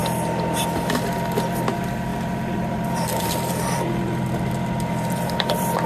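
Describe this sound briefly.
Compact tractor diesel engine running steadily under load while the backhoe hydraulics pull a stump back and up, with a steady high whine over the engine and a few short cracks.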